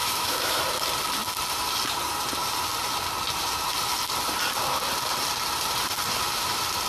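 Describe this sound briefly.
Breakfast sausage frying in a titanium skillet over a gas canister stove: a steady sizzle with a few sharp pops.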